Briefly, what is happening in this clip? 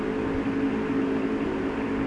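A small motor humming steadily, with several low droning tones that hold even and do not change.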